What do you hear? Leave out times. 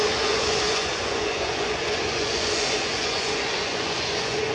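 Airbus A321neo's twin turbofan engines at taxi power as the jet rolls close past.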